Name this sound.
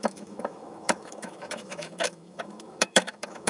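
metal scraping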